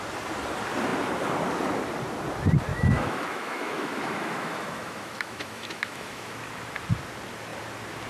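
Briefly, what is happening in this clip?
Small waves washing on a shingle beach: a rushing hiss that swells and fades.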